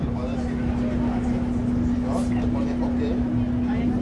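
Running noise of a Tatra T3R.PLF tram heard from inside the car: a steady low rumble with a constant electrical hum.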